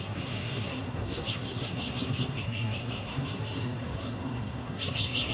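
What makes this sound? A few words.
animal trill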